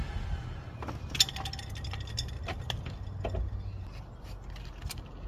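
Scattered light clicks and clinks of small hard objects being handled, at irregular moments, over a faint steady low hum.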